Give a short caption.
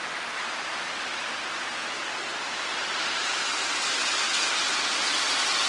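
Steady summer rain falling on a wet parking lot, road and parked cars.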